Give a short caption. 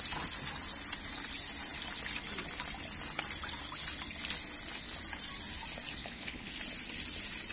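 Water splashing and dripping as a plastic toy is dunked and shaken over a bucket of muddy rinse water, with steady trickling and scattered small splashes throughout.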